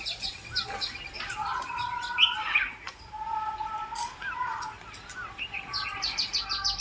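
Several small birds chirping and calling, with quick runs of short high chirps and brief rising whistle notes in between.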